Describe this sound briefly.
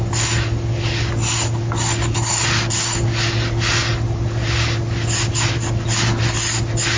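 Pencil sketching on paper: faint, quick scratchy strokes coming in clusters, over a steady low hum.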